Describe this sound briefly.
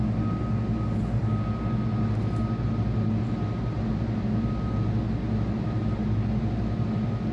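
Steady mechanical hum with a thin, high-pitched whine running through it, unchanging throughout.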